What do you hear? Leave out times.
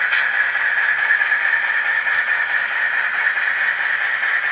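HO-scale model freight train running along the track.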